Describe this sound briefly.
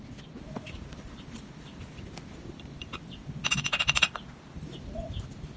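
A paintbrush rattling against the inside of a glass mug of rinse water.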